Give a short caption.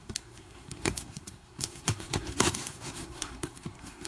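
Plastic wrapping and packing tape on a cardboard shipping box crinkling and tearing as they are pulled off by hand: an irregular run of sharp crackles and rustles.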